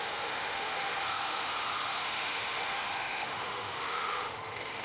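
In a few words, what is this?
drill press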